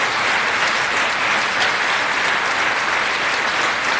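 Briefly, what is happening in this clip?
A large audience giving a standing ovation.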